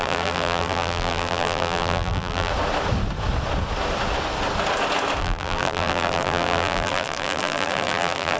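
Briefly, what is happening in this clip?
Heavy downpour of rain and hail pelting down in a loud, dense, steady hiss.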